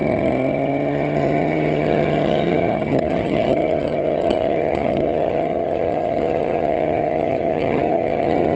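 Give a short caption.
Jawa 250 two-stroke single-cylinder motorcycle engine running under way, its revs rising and falling again and again as the throttle opens and closes.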